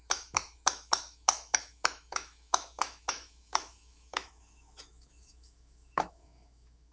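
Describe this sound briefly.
Silicone pop-it fidget toy bubbles being pushed through one after another with the fingertips, each giving a sharp pop. A few scattered pops first.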